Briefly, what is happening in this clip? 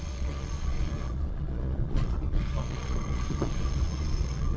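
Electric train running, heard from inside the driver's cab: a steady low rumble with sharp clicks as the wheels cross rail joints and points.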